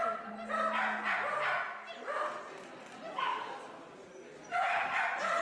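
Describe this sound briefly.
Small dog barking excitedly in quick runs of short, high yaps, in bouts with brief pauses between them.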